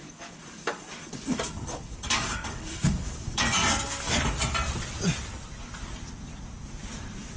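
Knocks, clunks and scrapes of parts being moved around under a vehicle during fuel-tank work, bunched in the first half.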